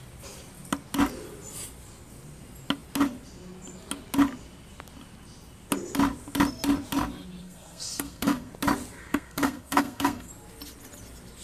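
Hammer blows on a chisel set against the aluminium hub at the centre of a top-load washing machine drum, breaking the hub apart to free the drum. The blows are sharp metallic knocks: three pairs of strikes, then from about halfway a quicker run of roughly three blows a second.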